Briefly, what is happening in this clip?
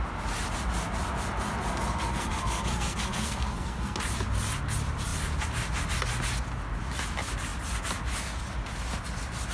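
Bristle shoe brush buffing a waxed black leather shoe: rapid, continuous back-and-forth brushing strokes that bring the polish up to a mirror shine.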